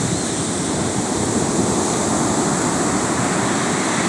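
Surf breaking on a sandy beach: a steady rush of waves.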